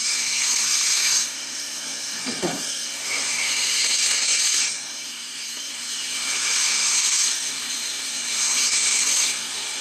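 Dental lab micromotor handpiece with a bur grinding retention grooves into the base of a stone dental model. The motor runs steadily while the bur bites in five passes of a second or so each, and there is a short knock about two and a half seconds in. The grooves are cut so the model will lock into its base.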